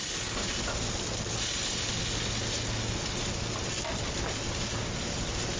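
Guajillo-sauce-dipped tortillas frying in oil on a hot round comal: a steady sizzle that swells loudest right at the start as a tortilla is turned with a spatula, with a few light clicks of utensils later on.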